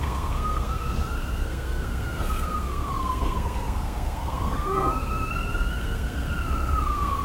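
Emergency vehicle siren in a slow wail, rising and falling in pitch twice, each sweep lasting about four seconds.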